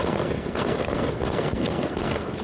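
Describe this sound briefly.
A traca valenciana, a long string of firecrackers laid on the ground, exploding in rapid, continuous succession.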